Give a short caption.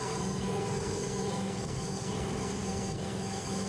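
Ferry boat's motor running steadily under way: a constant drone with steady whining tones over it.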